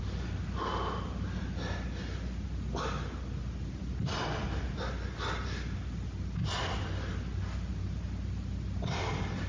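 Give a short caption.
A man breathing hard, recovering from exertion.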